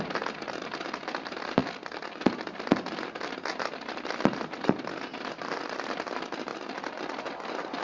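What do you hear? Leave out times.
Aerial fireworks.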